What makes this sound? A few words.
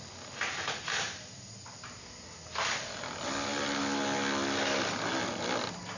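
cordless driver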